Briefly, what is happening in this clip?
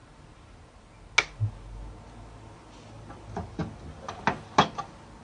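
Pioneer PD-F606 CD changer being opened.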